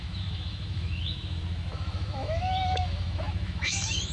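Newborn long-tailed macaque crying: several short, thin squeals that glide upward, the loudest and highest near the end, over a low steady rumble.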